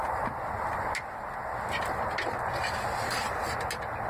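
A few short clicks as an aircraft engine's oil filler cap and dipstick are twisted loose and drawn out, over a steady background hiss.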